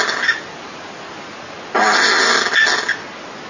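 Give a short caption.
Common brushtail possum calling.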